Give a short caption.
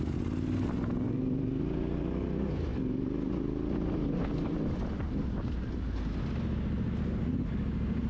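Yamaha Ténéré 700's parallel-twin engine running under way, its pitch rising and falling with the throttle.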